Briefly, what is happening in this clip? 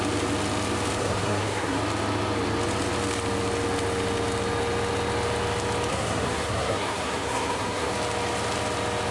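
Tractor engine running steadily under load while a reach-arm flail hedge cutter's head spins and chops through dry grass, with a steady whine over the engine.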